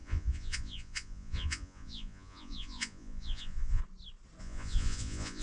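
Small birds chirping: short, falling high notes repeated several times a second, with sharp ticks among them. Near the end a heavy cloth rustles as it is lifted off the ground.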